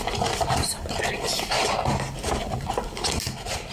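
Close-miked ASMR handling sounds from hands working right at the microphone: irregular light clicks, taps and scratchy rubs, with one sharper click about two seconds in.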